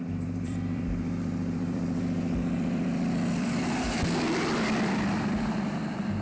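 Long-hood conventional semi truck driving past, its diesel engine note and road noise building to the loudest point as it goes by about three and a half seconds in, then easing off as it pulls away.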